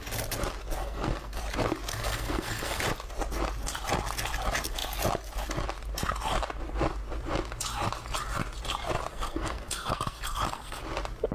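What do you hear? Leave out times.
Close-up biting and chewing of crunchy, crumbly white chunks: a dense, continuous run of crisp crunches and crackles.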